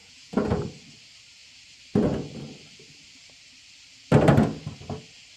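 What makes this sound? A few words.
knock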